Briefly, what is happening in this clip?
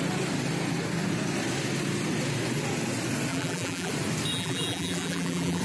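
Steady street traffic noise from passing vehicle engines.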